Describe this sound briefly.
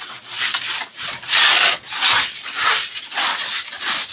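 Hand tools scraping and rubbing over a broken-tile mosaic roof floor in rapid, repeated strokes, as cracks are worked for filling. A few dull thumps.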